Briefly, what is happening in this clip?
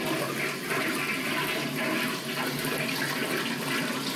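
Commercial toilet with a chrome flushometer valve flushing without stopping, water rushing and swirling steadily in the bowl: the flush valve is malfunctioning and never shuts off.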